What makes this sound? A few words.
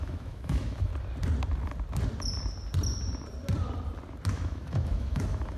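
basketball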